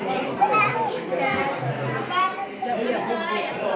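Background chatter of many overlapping voices, children's among them, talking and calling in a large echoing hall.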